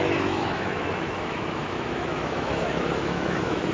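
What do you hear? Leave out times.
Engine and road noise from riding along a city street in traffic.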